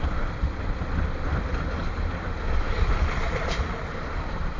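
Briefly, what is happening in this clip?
Steady wind rushing over the microphone of a moving motorcycle, with the engine and road noise underneath.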